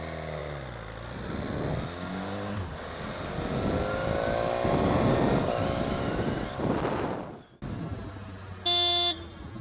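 BMW S1000R inline-four motorcycle engine riding off: the revs fall, then climb as it accelerates, with wind noise over the microphone. It cuts off suddenly, and a short horn toot sounds near the end.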